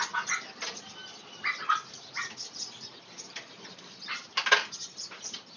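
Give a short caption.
Small caged birds chirping, mixed with knocks and clicks from work on a screen door being fitted.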